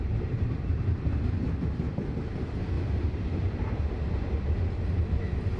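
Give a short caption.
Victorian Railways X-class diesel locomotive X31, with its EMD 16-567E engine, and G-class G515 passing on a container freight train.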